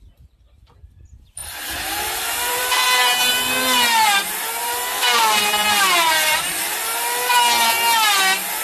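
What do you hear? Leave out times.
Electric hand planer running and shaving a wooden plank, its motor pitch dipping and recovering with each pass.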